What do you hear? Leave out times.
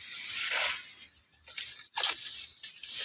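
Sickle cutting tall sorghum (jowar) fodder by hand: dry leaves and stalks rustling.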